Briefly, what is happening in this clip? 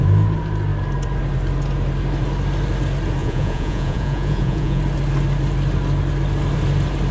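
Boat's outboard motor running under way.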